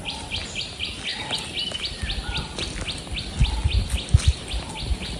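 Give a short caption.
Assorted birds calling and chirping in short, scattered calls.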